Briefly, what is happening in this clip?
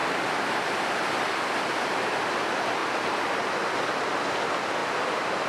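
Mountain stream in flood, swollen by heavy monsoon rain, rushing over rocks and boulders: a loud, steady rush of water.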